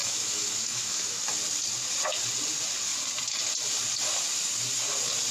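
Diced tempe and roasted peanuts in chili paste sizzling in a non-stick frying pan, stirred and turned with a spatula. A steady frying hiss, with a few light clicks and scrapes from the spatula, two of them about halfway through.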